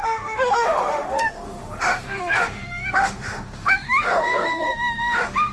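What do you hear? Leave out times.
A yard of sled dogs barking, yipping and howling, many at once and without a break, over a steady low hum.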